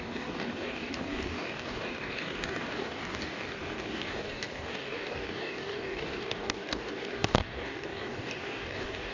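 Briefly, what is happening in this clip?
00 gauge model trains running on the layout track: a steady rolling noise of motors and wheels on rail.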